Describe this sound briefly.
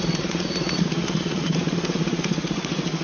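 A steady low mechanical hum, like a small motor running.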